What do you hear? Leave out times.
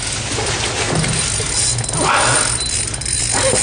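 Fishing reel ratcheting and clicking in bursts as line is worked against a hooked lake trout at the ice hole.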